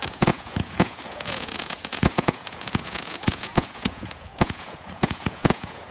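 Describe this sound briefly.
A fireworks display.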